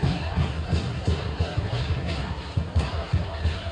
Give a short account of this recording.
On January 28th, 2017 began the Chinese New Year, the year of the Rooster. Which is always celebrated in The Hague's Chinatown. Binaural Recording